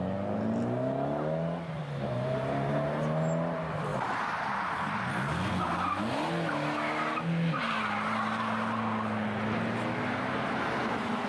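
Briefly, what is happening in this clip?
Car engine revving hard.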